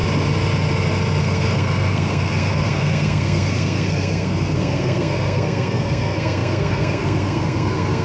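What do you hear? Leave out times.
Hitachi Zaxis 210 excavator's diesel engine running steadily while the boom and bucket are worked, a continuous low drone.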